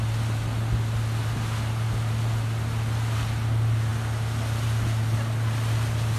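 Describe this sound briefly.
Motorboat engine running steadily at towing speed, a constant low hum, with wind on the microphone and the rush of the boat's wake.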